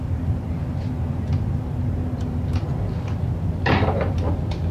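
Small sharp clicks and taps of a screwdriver and hand tools against the metal of a motorcycle carburetor, with one louder short clatter about three and a half seconds in, over a low steady hum.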